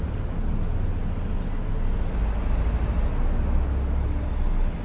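A steady low rumble that swells a little midway, with a faint brief high squeak about a second in.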